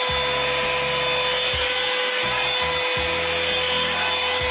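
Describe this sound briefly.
Revlon One-Step hair dryer brush blowing on its high setting: a steady rush of air with a constant motor whine, as the brush is pulled through the hair.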